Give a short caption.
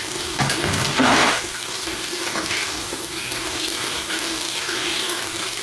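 Restroom sink tap running steadily into a ceramic basin, with a faint low hum under the flow.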